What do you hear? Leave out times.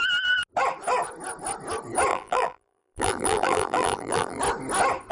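Dogs in a fight.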